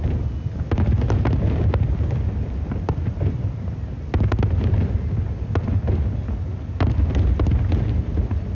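Aerial firework shells bursting in quick, irregular succession: sharp bangs over a continuous low rumble, with louder clusters of bursts about half a second in, midway and about six and a half seconds in.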